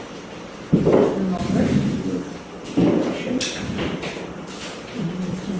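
Indistinct voices in a large hall, with two sharp knocks: one about a second in and one a little past halfway.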